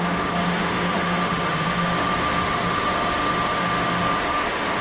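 Tormach CNC mill spindle running at high speed while a small end mill cuts an aluminium wheel hub: a steady whine over a steady hiss.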